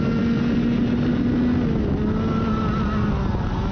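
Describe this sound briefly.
Racing kart engine at full race pace, heard from on board: its note climbs steadily along the straights and drops sharply as the kart slows for corners, a few times over, with rushing wind noise underneath.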